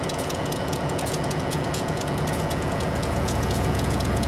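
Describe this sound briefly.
Diesel-electric locomotives running: a steady low engine drone.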